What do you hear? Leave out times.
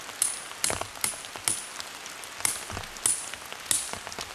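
Steady rain falling on the ground and tent.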